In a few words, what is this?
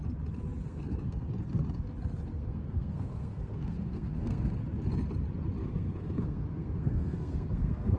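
wind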